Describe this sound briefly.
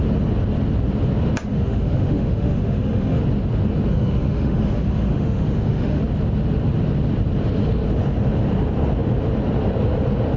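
Steady interior running noise of an E5 series Shinkansen travelling at speed: a loud, even low rumble of wheels on rail and air rushing along the car body.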